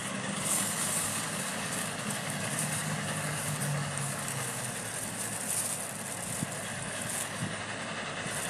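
Thin plastic bag rustling and crinkling in brief bursts as worm bait is picked out of it, over a faint steady low engine hum.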